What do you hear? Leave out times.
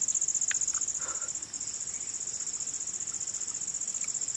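Forest insect chorus.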